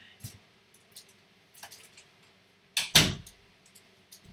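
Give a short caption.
Cardboard boxes being carried in and set down: scattered knocks and scrapes.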